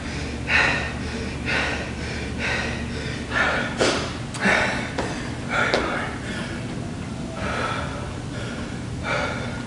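A man panting hard, out of breath from intense exercise, about one heavy breath a second, with a couple of light clicks in between.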